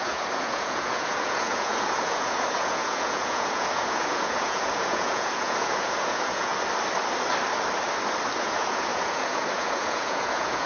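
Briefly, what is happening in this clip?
Water rushing down a mountain stream, a steady, unbroken rush.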